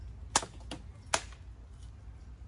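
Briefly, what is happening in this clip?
A blade chopping into a young green coconut to open it: about ten sharp, irregularly spaced whacks.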